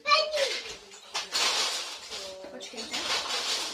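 A girl's voice: a short drawn-out vocal sound a moment in, followed by a longer stretch of hissy, rustling noise with faint bits of voice.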